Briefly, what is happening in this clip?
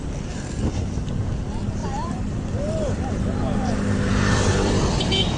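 Wind rushing over the camera microphone on a moving road bike, with tyre and road noise underneath.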